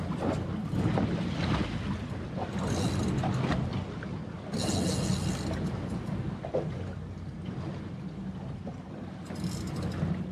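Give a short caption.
Outboard motor idling with a steady low hum under wind buffeting the microphone, with several short bursts of splashing as the hooked tuna thrashes beside the boat.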